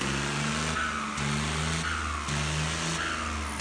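John Deere 5310 tractor's turbocharged diesel engine revved in repeated throttle blips about once a second, the turbocharger whistling and falling away after each blip.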